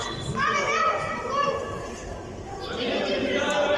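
Children's voices calling out during a youth football game, heard across a large indoor sports hall, in two spells with a lull in the middle.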